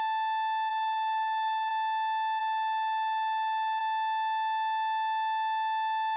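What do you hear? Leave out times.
A steady, unwavering high-pitched tone a little under 1 kHz, with a row of overtones above it. It is the single driving frequency of a violin-plate Chladni demonstration: the plate is vibrating in one of its resonant modes, so the salt lies along the nodal lines.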